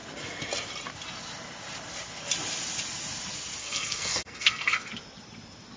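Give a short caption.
A hand scrubbing and swishing water around the inside of a wet metal bowl.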